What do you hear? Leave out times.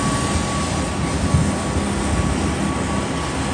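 Steady outdoor city ambience: a low mechanical hum with a faint steady high whine.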